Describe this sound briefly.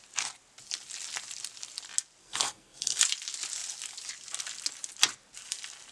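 Hands squishing and pressing thick slime studded with foam beads: many sharp pops and clicks from trapped air, with stretches of crinkly crackling as the slime is pressed and folded.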